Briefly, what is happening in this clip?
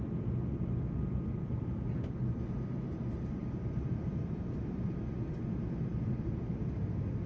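Airbus A330 cabin noise at a window seat during descent: a steady low rush of engine and airflow noise, even throughout.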